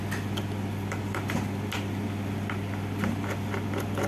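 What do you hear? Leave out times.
Small clicks and taps of a screwdriver working out screws from the metal plate over a circuit board.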